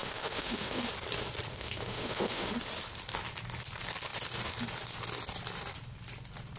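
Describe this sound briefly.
Plastic packaging crinkling and rustling in irregular bursts as a plastic mailer bag is handled and opened.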